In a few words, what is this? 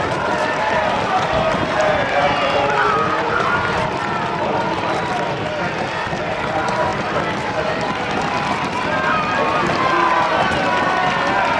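crowd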